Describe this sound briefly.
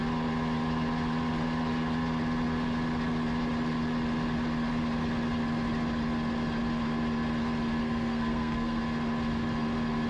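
Two-stroke single-cylinder engine of a 1989 Kawasaki B1 motorcycle running at a steady speed while riding, its note holding one pitch, over a hiss of road and wind noise.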